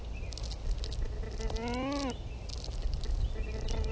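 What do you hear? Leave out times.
Whites MX Sport metal detector's audio chattering.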